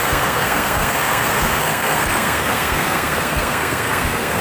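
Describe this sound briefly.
Whitewater river rapids rushing over boulders: a steady, loud wash of fast-flowing water.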